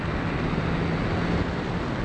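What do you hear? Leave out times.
Radio-controlled airplane's motor and propeller heard from a camera on board in flight, buried in heavy wind rush.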